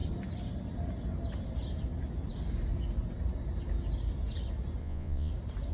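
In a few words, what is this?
bird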